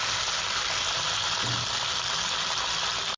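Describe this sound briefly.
Malpua batter deep-frying in hot oil in a kadhai: a steady sizzle and bubbling.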